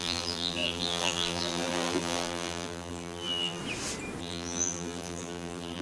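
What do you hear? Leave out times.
Small birds chirping and twittering in many short, overlapping calls: morning birdsong ambience.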